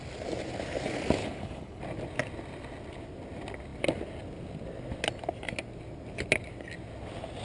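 Light clicks, knocks and rustling of dry leaves as a spinning rod and a landing net are picked up and handled, over the faint steady rush of river water.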